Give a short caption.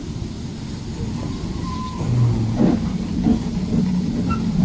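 Hawthorn Leslie saddle tank steam locomotive standing in steam, hissing steadily.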